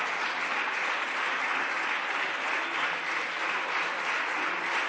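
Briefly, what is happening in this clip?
Steady applause from a group of seated parliamentary deputies clapping their hands.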